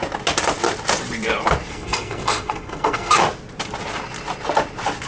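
A sealed cardboard box of Prizm soccer trading-card packs being unwrapped and opened: plastic wrap and cardboard crinkling and crackling in irregular sharp clicks, with one loud crack about three seconds in, then foil card packs sliding out of the box.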